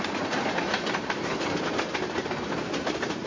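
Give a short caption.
Tail end of a freight train of tank cars and covered hoppers rolling past, steel wheels clicking and clattering over the rails.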